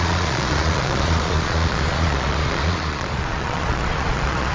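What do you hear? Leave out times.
Steady rush of creek water pouring over a low concrete dam.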